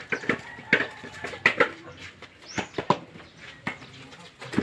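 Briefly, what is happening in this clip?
Husked coconuts being tossed by hand into bamboo baskets and knocking against one another, a steady run of irregular hard knocks with a stretch of heavier thumps.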